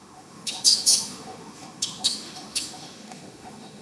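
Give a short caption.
Small birds chirping.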